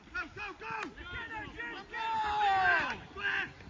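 Men's voices calling and shouting across a football pitch during play, with one long, loud shout about halfway through that falls in pitch.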